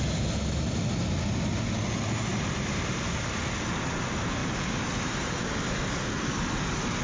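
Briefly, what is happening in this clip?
Small model turbojet engine running steadily: a loud, even rushing roar with a high whine that climbs slowly in pitch, its exhaust blown through a homemade turboshaft scroll housing and bypass pipe.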